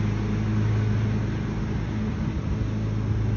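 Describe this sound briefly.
John Deere X320 lawn tractor running steadily while mowing.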